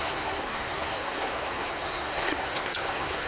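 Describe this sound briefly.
Steady rushing noise like running water, with a faint steady tone and scattered sharp clicks at irregular intervals.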